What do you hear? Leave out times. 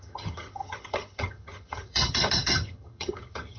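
Kitchen utensil clicks and knocks: a spoon scraping sour cream out of a nearly empty plastic tub and a knife on a wooden cutting board.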